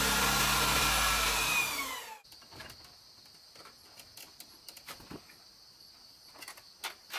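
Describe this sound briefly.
Handheld electric drill boring into wood.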